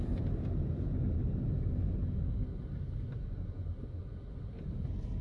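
Car being driven along a road: a steady low rumble of engine and tyre noise, easing off slightly about halfway through.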